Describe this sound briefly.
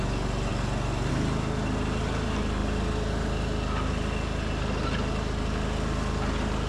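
Cub Cadet 2554 garden tractor engine running steadily while mowing.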